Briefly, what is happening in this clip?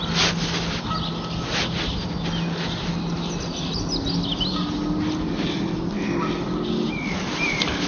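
Small birds chirping.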